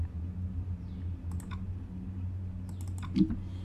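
Computer mouse clicks while navigating folders: a couple about one and a half seconds in and a few more around the three-second mark, over a steady low hum.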